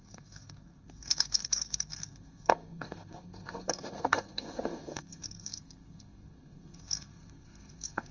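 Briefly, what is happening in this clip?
Small wooden baby maracas with dried peas inside, rattled by hand in several short bursts of quick, soft clicking, with light wooden knocks among them.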